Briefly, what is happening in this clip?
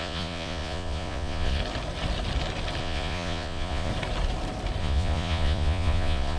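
Bicycle tyres crunching steadily over a gravel trail, a fine continuous crackle, with wind rumbling on the handlebar-mounted action camera's microphone.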